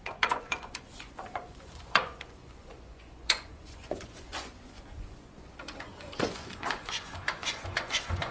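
Petter PAZ1 single-cylinder diesel engine being hand-cranked for a cold start. Irregular metallic clicks and clanks of the crank come first; from about five and a half seconds in, a quickening, regular clatter sets in over dull thumps about two a second.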